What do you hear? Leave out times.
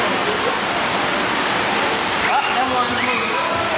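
Steady rush of circulating water in a stingray touch pool, with indistinct chatter from many voices throughout.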